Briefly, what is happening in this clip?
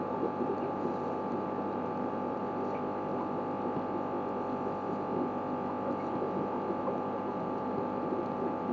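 Steady electrical hum with several held tones over a rough, fluttering background.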